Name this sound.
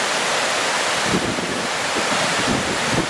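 waterfall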